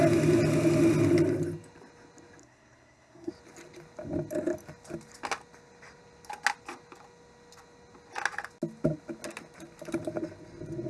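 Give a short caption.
Metal lathe running steadily.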